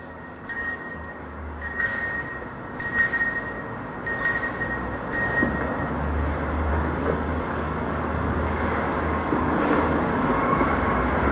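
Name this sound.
bell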